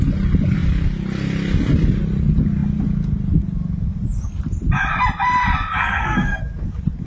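A rooster crowing once, about four and a half seconds in, for nearly two seconds, over a steady low rumble.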